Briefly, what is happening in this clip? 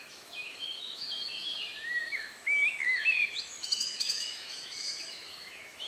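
Several birds singing and chirping, many overlapping short warbling notes, over a faint outdoor background.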